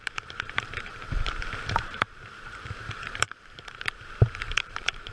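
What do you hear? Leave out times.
Whitewater rapid rushing and churning around a kayak, with dense clicks and taps of spray splashing onto the camera.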